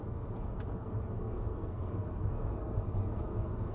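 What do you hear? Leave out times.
Tesla Model 3 Performance driving at low speed: a steady low tyre and road rumble.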